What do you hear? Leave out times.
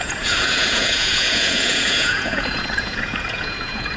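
Scuba diver breathing through a demand regulator.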